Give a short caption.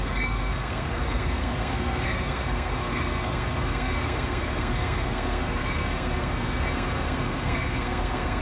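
Metra diesel commuter locomotive rumbling steadily as it moves through the station.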